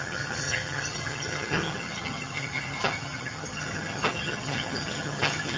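Water churning and dripping inside a glass water-tornado dab rig as smoke is drawn through it, with scattered drip-like ticks and a low thump about two seconds in.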